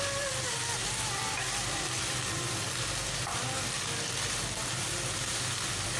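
Chopped chicken breast with onion, garlic, chilli and mayonnaise sizzling faintly in a frying pan while being stirred, with a couple of light knocks of the utensil against the pan.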